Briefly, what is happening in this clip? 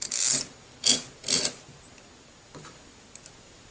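Small steel hardware being handled: a nut and washers clink and scrape on a threaded steel rod.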